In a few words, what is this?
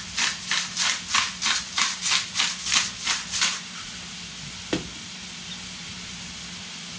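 pepper mill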